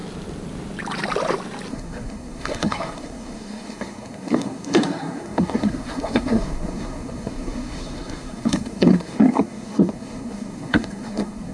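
Scattered knocks, clicks and clunks on the plastic deck of a sit-on-top kayak as a just-landed fish and the fishing tackle are handled. The knocks come in clusters, the loudest about nine seconds in.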